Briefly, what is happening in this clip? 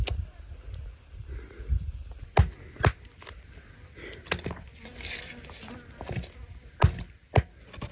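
Meat cleaver chopping through a snake's body onto a round wooden chopping block.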